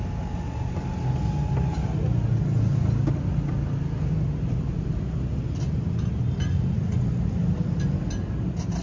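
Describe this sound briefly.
Motorbike engines running in the street traffic close by, a steady low hum throughout.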